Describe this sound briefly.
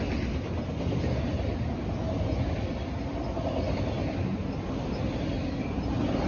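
Freight train of autorack cars rolling past close by: a steady rumble of steel wheels on the rails with clickety-clack from the wheels.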